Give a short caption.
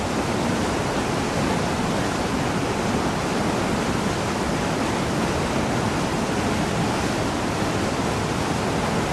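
Small waterfall and mountain stream rushing steadily over boulders.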